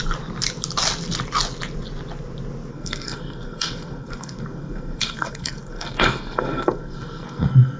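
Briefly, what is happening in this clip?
A person chewing and biting crunchy food: irregular crisp crunches and clicks.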